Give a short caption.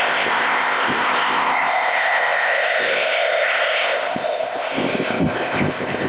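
JetCat PHT3 turboshaft turbine of a Mobb PowerCat large-scale RC helicopter whining in flight over a rushing noise. The whine bends up and down in pitch as the helicopter moves about.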